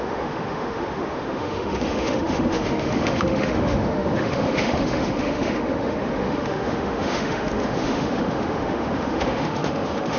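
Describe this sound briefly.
Seawater washing and trickling among shoreline rocks in a steady rush, with scattered small splashes and plastic crinkles as fruit is rinsed in seawater from a plastic zip bag.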